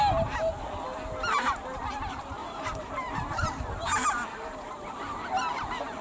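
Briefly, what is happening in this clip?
A flock of snow geese calling continuously in a dense, overlapping honking chatter.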